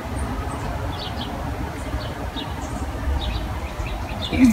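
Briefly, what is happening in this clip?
Outdoor ambience: small birds chirping faintly and on and off over a low, steady rumble.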